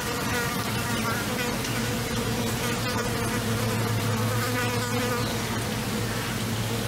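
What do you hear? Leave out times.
A flying insect buzzing steadily with a low, even hum.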